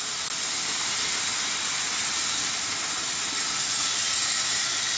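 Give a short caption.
Several Märklin H0 model trains running at once on stamped-steel M-track. A steady rushing hiss of metal wheels on metal rails, with a faint whine from the AC motors.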